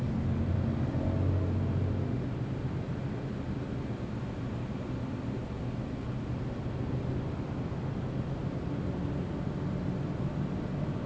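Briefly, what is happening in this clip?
City bus heard from inside while cruising on a highway: a steady drone of engine and tyre noise.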